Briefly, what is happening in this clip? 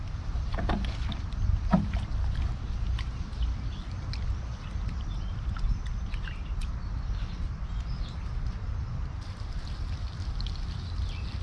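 Sticks of firewood being handled, with scattered snaps and knocks.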